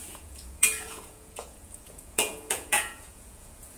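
Metal wok spatula striking and scraping against a wok, about five sharp clinks with a brief ring after each, three of them close together near the end, while stirring cornstarch slurry into braising liquid to thicken it into gravy.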